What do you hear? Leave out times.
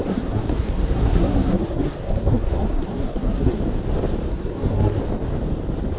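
Rough storm surf breaking and washing up a beach, driven by gale-force winds, with strong wind buffeting the microphone in a loud, steady, low rumble.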